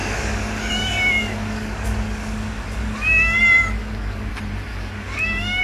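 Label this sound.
cat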